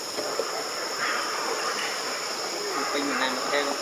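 Steady high-pitched drone of forest insects, faint and unbroken.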